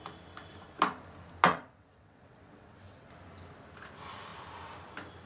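Three sharp plastic knocks, the last the loudest, as a portable washing machine's plastic clamp bracket is fitted onto a plastic bucket rim, then a faint soft hiss a little before the end. The machine's motor is not running.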